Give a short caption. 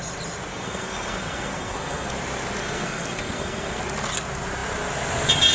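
Road traffic noise and wind rushing over the microphone, with a low engine rumble.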